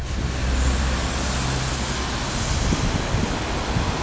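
Steady low rumble of city street traffic, with buses and cars moving along the street and a faint engine hum under it for the first couple of seconds.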